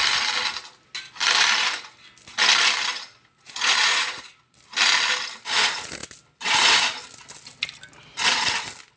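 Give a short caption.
Hand-operated chain hoist lowering a hanging car engine.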